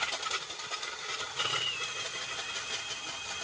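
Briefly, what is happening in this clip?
Power drill spinning an ice auger through the ice, a steady whine whose pitch sags briefly now and then as it bites.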